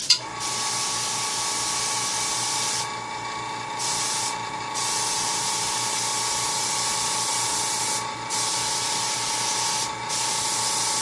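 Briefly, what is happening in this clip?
Airbrush spraying.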